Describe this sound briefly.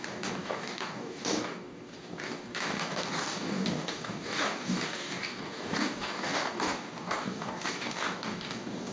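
Gift wrapping paper crinkling and rustling in irregular bursts as a bulldog noses and paws at a wrapped present and shoves it across a hardwood floor.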